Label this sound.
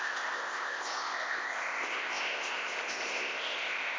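applause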